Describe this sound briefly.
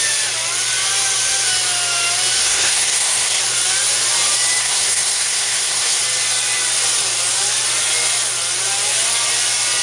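Ryobi 40-volt cordless electric chainsaw cutting through a dead peach-tree branch, the motor's whine wavering up and down in pitch as the chain bites into the dry wood.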